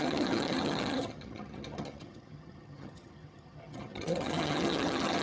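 Bernina sewing machine stitching a seam at speed, stopping about a second in for a few seconds, then starting up and stitching again near the end.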